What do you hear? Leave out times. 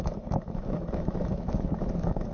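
Bike riding over a rough, rocky trail: a steady rumbling noise dense with small knocks and rattles from the bike bouncing over stones.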